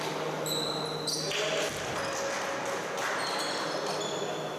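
Basketball game sounds on a hardwood court: a ball bouncing and shoes squeaking in short high squeals, echoing in a large sports hall.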